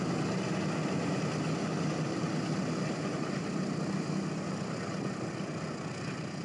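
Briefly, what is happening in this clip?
Boeing B-17G bomber taxiing with its four Wright R-1820 Cyclone radial engines running.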